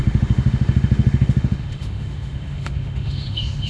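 An engine running with an even low throb, about ten beats a second, that cuts off abruptly just under two seconds in. Then a bird calls with a series of short, falling chirps near the end.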